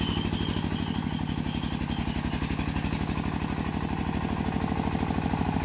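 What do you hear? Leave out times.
Single-cylinder diesel engine of a công nông two-wheel tractor running steadily with an even, rapid chugging as it hauls a loaded trailer through deep mud.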